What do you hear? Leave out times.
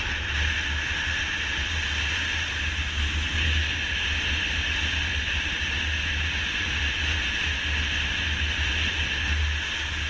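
Motorcycle cruising at highway speed: steady wind rush buffeting the microphone, with the engine running evenly underneath.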